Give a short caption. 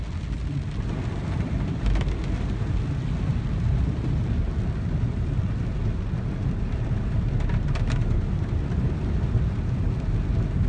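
Steady low rumble of a car driving on wet roads, heard from inside the cabin, with tyres on wet tarmac and rain on the windscreen.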